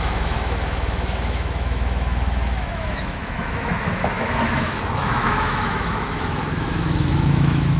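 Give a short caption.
A few sharp clicks and taps.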